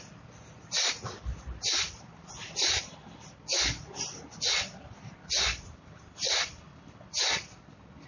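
Bhastrika breathing: ten sharp, forceful exhalations, about one a second, each a short hiss of breath thrown out, with quiet between.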